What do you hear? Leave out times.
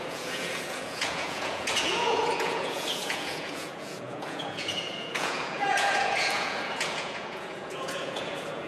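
A hard pelota ball is struck by bare hands and hits the walls of an echoing indoor court, making repeated sharp thuds spread through a rally.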